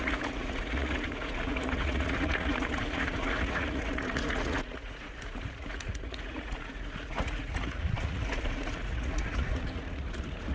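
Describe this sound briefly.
Mountain bike rolling over a gravel and dirt trail: steady tyre noise with rattling and knocking from the bike over the rough ground.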